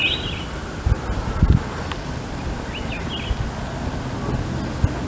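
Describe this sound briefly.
Outdoor ambience.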